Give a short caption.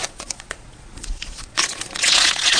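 Foil trading-card pack wrappers being torn open and crinkled, one pack after another.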